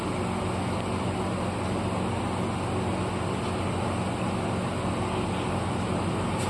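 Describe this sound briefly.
Hammer blows on metal during tractor rear-axle bearing and oil-seal work.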